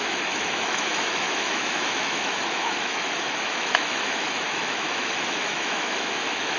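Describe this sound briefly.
Steady rushing noise of small waves breaking and washing on a sandy shore.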